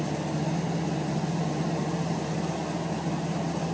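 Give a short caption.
Farm machinery engine running steadily during corn chopping, a constant low hum over even noise.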